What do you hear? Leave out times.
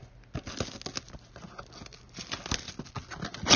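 Crinkling and tearing of trading-card packaging as packs are opened by hand.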